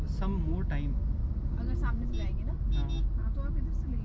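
Steady low road and engine rumble inside a moving car's cabin, with brief snatches of voice over it.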